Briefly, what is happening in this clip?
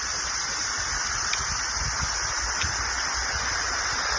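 Steady hissing outdoor background noise with an uneven low rumble, like wind and distant street ambience on a phone microphone.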